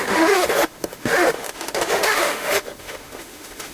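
Zipper of a black hard-shell camera accessory case being pulled open around the case in about three rasping pulls, with quieter handling of the case after that.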